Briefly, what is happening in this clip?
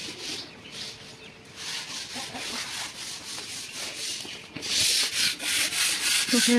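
A wall being sanded by hand.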